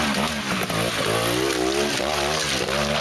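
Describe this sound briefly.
Trials motorcycle engine revving up and down in quick, repeated throttle blips as the bike picks its way up a steep rocky climb.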